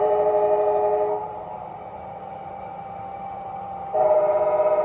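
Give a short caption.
Sound-decoder horn of an HO-scale model locomotive playing through its small speaker: three chord blasts, long, short, long, closing a long-long-short-long grade-crossing signal. A steady mechanical hum runs underneath between the blasts.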